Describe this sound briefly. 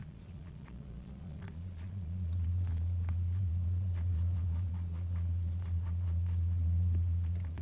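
A Dutch rabbit crunching and nibbling a raw broccoli head: a run of small, irregular crisp clicks.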